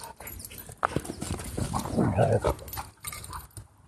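Huskies play-fighting: scuffling and thumping of paws and bodies, with a short dog vocalization about two seconds in.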